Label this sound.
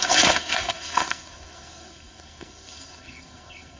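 ribbon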